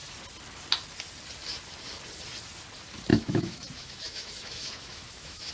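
Acrylic paint squeezed from a plastic squeeze bottle onto a canvas with faint sputtering and crackle, a small click about half a second in, then a louder knock about three seconds in as the plastic bottle is set down on the table.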